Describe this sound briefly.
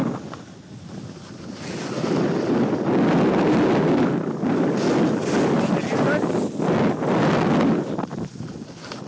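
Rush of wind buffeting a phone's microphone while riding downhill, mixed with the scrape of snow underfoot. It is loud and steady, easing for a moment several times as the rider slows.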